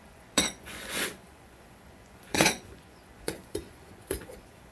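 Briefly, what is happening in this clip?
Irregular clinks and knocks of a plate being handled on a stainless steel kitchen counter.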